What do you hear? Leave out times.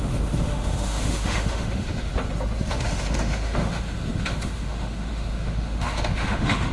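JCB backhoe loader's diesel engine running steadily while its bucket digs into stony soil, with scraping and crunching of rock against the steel bucket at intervals.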